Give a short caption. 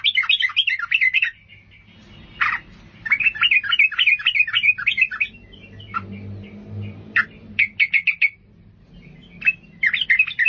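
Caged yellow-vented bulbul (trucukan) singing in its agitated 'gacor emosi' manner.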